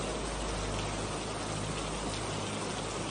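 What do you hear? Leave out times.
Steady rainforest rain falling, an even hiss throughout.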